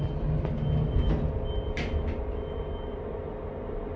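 Passenger lift closing its doors and setting off: a short high beep repeats about once a second over a steady low machine hum, with a sharp knock about two seconds in as the doors shut.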